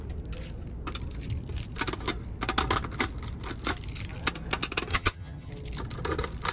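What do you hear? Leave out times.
A ring of metal keys jingling and clicking against a fire alarm pull station as a key is fitted into its reset lock.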